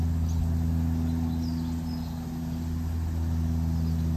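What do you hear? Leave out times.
Steady low mechanical hum, with a few faint, short, high bird chirps over it.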